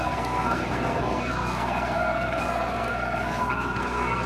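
Steady drone of a sportfishing boat's engine, a hum of several steady tones with a swirling sweep that rises and falls every second or two.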